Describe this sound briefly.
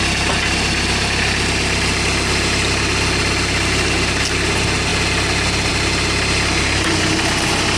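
Homemade tractor's engine running steadily while it drives the hydraulic pump of a log splitter, its note shifting a few times as the ram takes load. A few short sharp knocks stand out over it.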